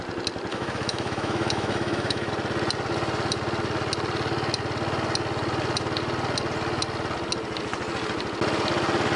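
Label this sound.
stream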